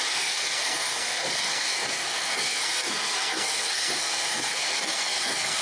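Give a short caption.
Steam tank locomotive 51456 starting away with its train.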